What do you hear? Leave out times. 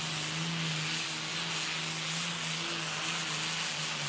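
Diesel pulling tractor running hard under full load as it drags a weight-transfer sled, its engine note holding high and steady with black smoke pouring from the stack.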